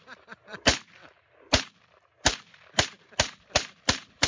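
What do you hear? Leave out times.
Russian SKS semi-automatic rifle, 7.62×39 mm, fired in a fast string of about sixteen shots.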